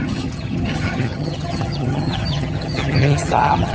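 Chickens clucking, with short high chirps scattered throughout.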